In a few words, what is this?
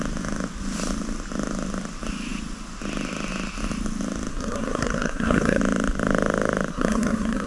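cat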